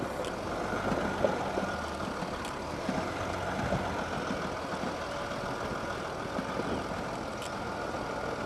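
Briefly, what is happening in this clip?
An engine running steadily.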